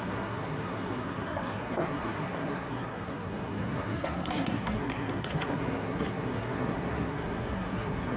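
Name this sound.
traffic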